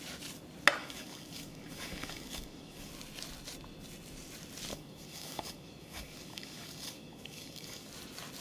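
Metal potato masher working boiled potatoes in a skillet: irregular soft mashing strokes with light scrapes and knocks against the pan, and one sharper knock about half a second in.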